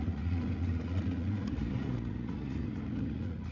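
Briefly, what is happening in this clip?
ATV engine running steadily as the quad is ridden over rough off-road ground, its pitch shifting slightly with the throttle.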